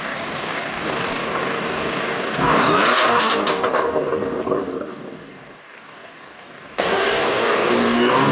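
BMW M4 GTS's twin-turbo straight-six engine running at low revs, then blipped hard about two and a half seconds in, the pitch shooting up and falling away. About six and a half seconds in it comes back loud and the revs climb as the car pulls away.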